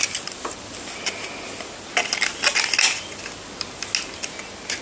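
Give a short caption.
Thin plastic bottle piece being handled against a popsicle-stick frame: irregular small clicks, crackles and taps.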